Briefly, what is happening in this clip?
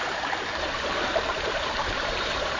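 Shallow stream running steadily over rocks.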